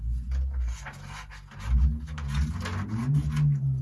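Scissors cutting a piece off a sheet of paper, with the paper rustling as it is handled: a run of short, irregular snips and crinkles.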